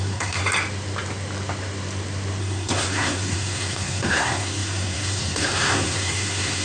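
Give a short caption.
Sausages and vegetables sizzling in a metal pan while a slotted metal spatula stirs them, scraping against the pan several times.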